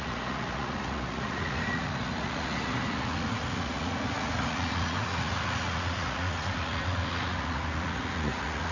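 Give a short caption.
Red cloth side brushes of a Mark VII ChoiceWash XT car wash spinning and scrubbing against the car's side windows, heard from inside the car as a steady rush of brushes and water over a low hum.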